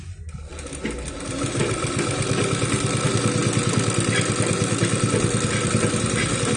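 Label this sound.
sewing machine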